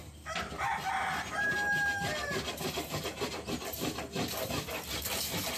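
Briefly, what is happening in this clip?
Chickens: a quick run of sharp, loud clucks.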